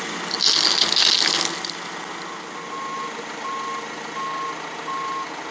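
Backup alarm of a John Deere backhoe loader beeping evenly, one beep about every three-quarters of a second, starting about halfway through, over the faint hum of the machine. A brief hiss comes about half a second in.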